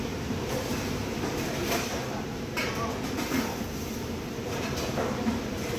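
Steady noise of a commercial kitchen's ventilation and equipment, with a few sharp clinks and clatters of plates and utensils being handled.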